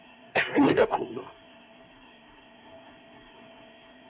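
Steady faint electrical hum with many even overtones, unchanging in pitch, with a short spoken word about half a second in.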